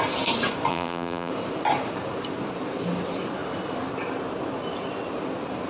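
A steel tumbler scooping dry rice from a steel bowl, with a few light clinks and scrapes of metal on metal. Near the end there is a soft hiss of dry rice grains pouring into a steel pot.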